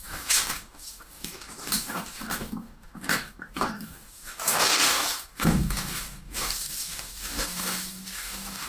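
Plastic shrink-wrap being ripped and crinkled off a cardboard box, irregular crackling and rustling with a louder crinkly stretch about four and a half seconds in. A dull thump of the box being handled follows just after.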